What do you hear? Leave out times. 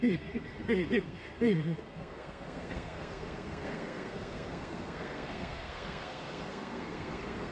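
Steady rush of a waterfall and white-water mountain river, with wind on the microphone.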